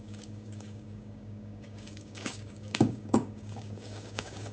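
Foam packing sheet being unwrapped and pulled apart by hand, crinkling and rustling, with a few sharp clicks around the middle, over a low steady hum.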